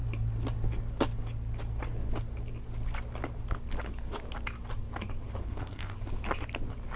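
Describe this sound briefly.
Close-miked biting and chewing of a grilled chicken flatbread wrap with lettuce: crunchy bites and many small wet mouth clicks and crackles, over a steady low hum.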